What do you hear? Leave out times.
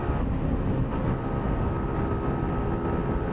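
Yamaha R15 V4 motorcycle under way: heavy wind rush on the microphone over the 155 cc single-cylinder engine. The engine's pitch climbs slowly.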